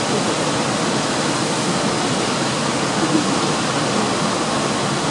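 Siklawa waterfall: a steady, unbroken rush of water falling over rock.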